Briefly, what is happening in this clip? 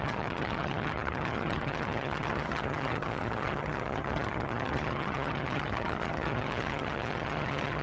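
Steady rushing noise of wind and surf, even in level throughout, with no firework bursts standing out.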